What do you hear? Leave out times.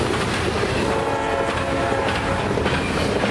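Approaching freight locomotive's multi-tone air horn sounding the grade-crossing signal, long, long, short, long, each blast louder as it nears.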